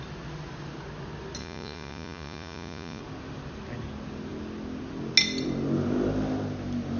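A metal spoon clinks once against a ceramic plate about five and a half seconds in, over a low steady hum. Near the end a low drone swells up.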